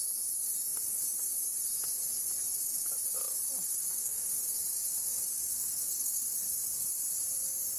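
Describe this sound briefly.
A chorus of cicadas, a steady high-pitched drone that does not let up.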